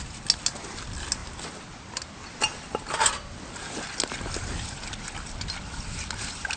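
Light clinks and knocks of metal camping cookware being handled, a pan lid and small pot, with a short rustle near the middle.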